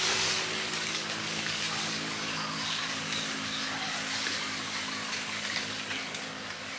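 A motor running steadily with a low, even hum, and a single sharp knock just after the start.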